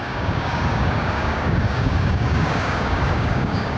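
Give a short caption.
Articulated GVB tram running along street-embedded rails as it approaches and passes close by.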